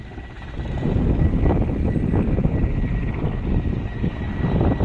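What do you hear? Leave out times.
Firefighting helicopter flying.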